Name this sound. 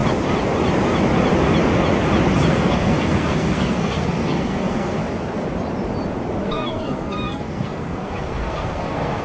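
ocean waves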